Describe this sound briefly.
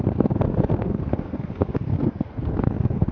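Wind buffeting the camera microphone on a boat at sea: a gusty low rumble with rapid, irregular thumps.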